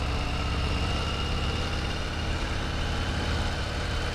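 Harley-Davidson Sport Glide's 107-cubic-inch V-twin engine running steadily under way at an even speed, heard from the rider's seat.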